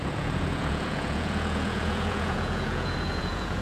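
Land Rover Defender driving slowly past at close range, its diesel engine running low and steady over the noise of tyres on gravel, with a Toyota FJ Cruiser moving behind it. A faint, broken high tone comes in about halfway through.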